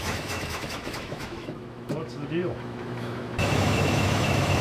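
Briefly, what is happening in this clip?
Dodge crew cab truck's carbureted V8 running poorly, with a steady low drone, because of a bad vacuum leak that keeps it from holding an idle on its own.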